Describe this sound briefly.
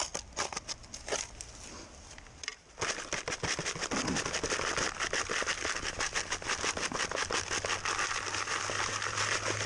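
Gold pan of creek gravel being worked in the water.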